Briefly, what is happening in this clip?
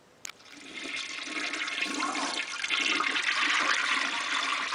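Toilet flushing behind a closed bathroom door: a click of the handle.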